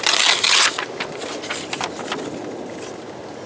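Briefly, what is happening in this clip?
A page torn from a book.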